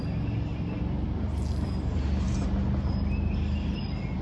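River water running over shallows, under a low, steady hum, with a few faint, short bird chirps.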